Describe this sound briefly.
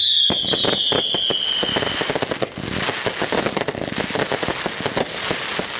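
Consumer fireworks going off: a couple of launch thumps.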